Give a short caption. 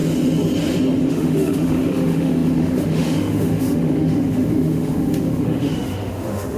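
Inside a Kanto Railway Joso Line diesel railcar, the engine drones steadily as the train runs into a station and slows to a stop.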